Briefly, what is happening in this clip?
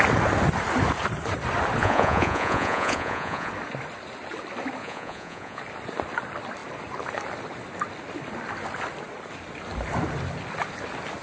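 Sea water sloshing and splashing against a paddled sea kayak.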